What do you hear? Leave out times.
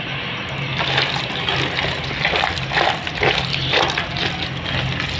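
A hand squeezing and mixing wet, crumbly chicken feed mash in a stainless steel bowl: irregular wet squelches and crackles.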